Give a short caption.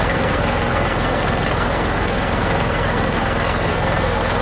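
Engine of a front-end loader tractor idling steadily.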